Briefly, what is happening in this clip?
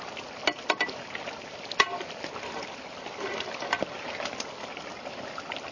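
Raw tuna chunks slid by hand off a steel tray into a large pot of curry: steady wet sloshing and plopping, with a few sharp knocks.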